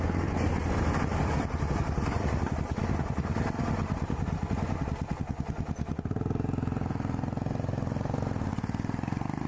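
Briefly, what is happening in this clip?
Yamaha XT 660Z Ténéré's single-cylinder engine running on the move.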